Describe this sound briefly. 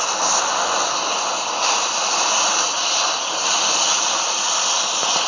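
Oxy-fuel cutting torch hissing steadily as it cuts through the steel mounting of an old semi-truck fifth wheel.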